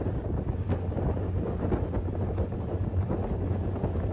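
Wind buffeting the microphone on a small aluminium fishing boat under way, over a steady low drone from the boat's outboard motor.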